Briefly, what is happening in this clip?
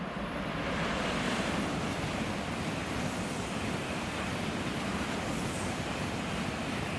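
N700S Shinkansen trainset passing through a station at speed.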